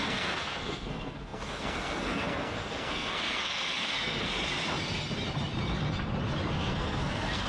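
Loud, continuous clatter of glass bottles and jars: wheelie bins full of glass rumbling over tarmac and being tipped into the hopper of a Dennis Elite refuse truck, the glass crashing down into the well. The speaker calls it very noisy.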